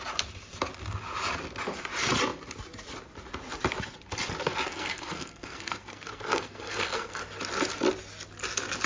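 Plastic wrap being torn and crinkled off a cardboard trading-card box, then the box lid and inner cardboard flaps pulled open: a string of irregular rustling and tearing sounds.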